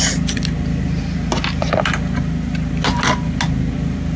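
A few scattered light clicks and taps of small objects being handled on a desk, the sharpest pair about three seconds in, over a steady low hum.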